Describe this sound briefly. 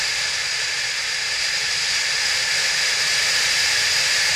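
Wind rushing over the microphone of a camera riding on a moving motorcycle, a steady roar with the engine faint underneath.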